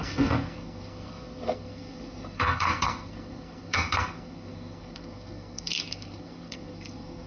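An egg tapped against the rim of a small glass bowl to crack it: a cluster of sharp knocks about two and a half seconds in and two more a second later, with a clink at the start and a few light clicks of shell on glass.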